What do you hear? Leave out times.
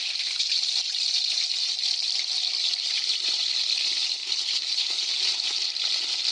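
Fish pieces sizzling steadily as they shallow-fry in hot ghee.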